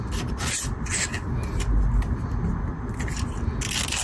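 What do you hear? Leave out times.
Two 3D-printed PLA twisted-cone fidget parts being slid through one another, their plastic walls scraping in short swishes.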